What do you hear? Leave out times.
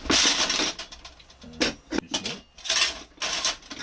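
Scrap sheet-metal offcuts and bars clinking, clattering and scraping against each other as they are rummaged through in a drawer, in a series of irregular clanks.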